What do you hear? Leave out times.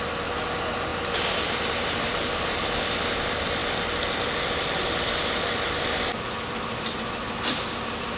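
Fire truck engine running steadily with a constant hum while its aerial ladder is in use, over background city noise.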